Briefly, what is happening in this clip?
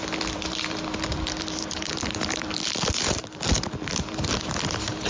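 Foil Pokémon booster pack wrappers crinkling as they are handled.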